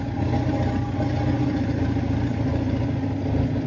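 Diesel engine of a tracked Kubota rice carrier running steadily as the crawler moves over a dyke under a full load of rice sacks. It is a constant, even engine note over a low rumble.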